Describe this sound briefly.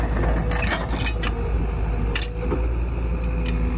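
Caterpillar tracked excavator's diesel engine running steadily while the machine digs.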